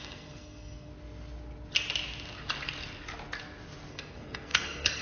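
Thin plastic bag crinkling as it is handled, with a few sharp clicks and knocks, the sharpest about two seconds in and near the end.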